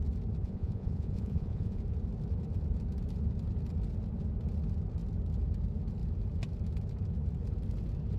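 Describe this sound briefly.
Steady low rumble of engine and tyre noise inside a car's cabin while it is driven slowly on a wet road.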